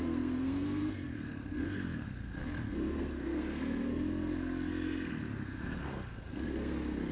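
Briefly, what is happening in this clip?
Dirt bike engine running at low speed on rough wooded singletrack, its pitch rising and falling with the throttle. Frequent knocks and clatter sound throughout.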